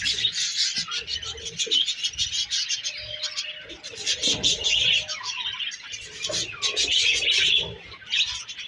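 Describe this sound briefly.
A colony of budgerigars chattering and warbling together.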